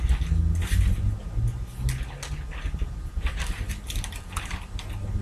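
Newspaper sheets rustling and crackling as they are handled and opened out, in a run of short, irregular crinkles over a low steady hum.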